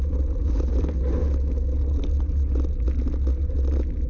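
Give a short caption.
Wind buffeting a bike-mounted action camera's microphone, with tyres rumbling and clattering over a loose gravel track as an electric mountain bike rides along at speed.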